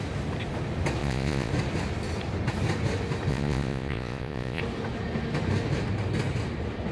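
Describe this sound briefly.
Cars of a Norfolk Southern mixed freight train, tank cars and boxcars, rolling past at close range: a steady rumble with wheels clicking over the rail joints.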